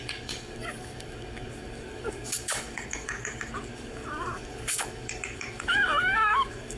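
Shih Tzu puppies whimpering: a short high whine about four seconds in and a longer wavering one about six seconds in, among scattered sharp clicks and taps at the wire crate.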